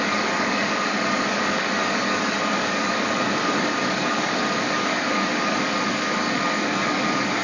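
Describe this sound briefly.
MAHO MH 700 C CNC milling machine running under power, a steady hum with a high whine, its table slowly traversing.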